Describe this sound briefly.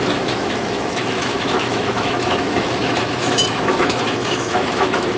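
Home-built circular sawmill running, its blade sawing lengthwise through a log: a loud, steady, rasping rush over the drone of the mill's power unit.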